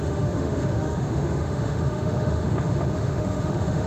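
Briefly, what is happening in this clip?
Car driving on a wet road, heard from inside the cabin: a steady low rumble of engine and tyres with a faint steady whine.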